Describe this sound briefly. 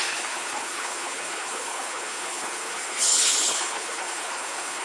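Steady rushing background noise of a large hall.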